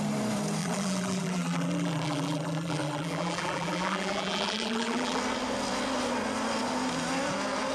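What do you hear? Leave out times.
Several four-wheel-drive autocross buggies' engines, of up to 1600 cc, racing at high revs with their sounds overlapping.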